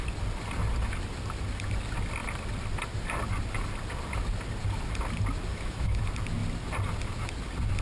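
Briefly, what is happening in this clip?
Water lapping and splashing against the hull and outrigger float of a Hobie Adventure Island sailing kayak moving slowly through calm water. There is a low, uneven rumble underneath, with small irregular splashes now and then.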